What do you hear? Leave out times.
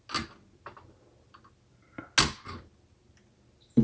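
Light clicks and taps of the hard plastic fan cover of a mini PC being handled and fitted in the hands. Scattered single clicks.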